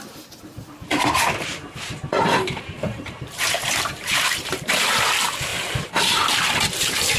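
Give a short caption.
Water splashing and sloshing in a stainless steel bowl as raw chicken pieces are washed by hand, in irregular splashes and drips.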